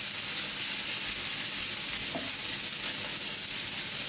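Sliced artichokes frying in a pan with oil, giving a steady sizzle.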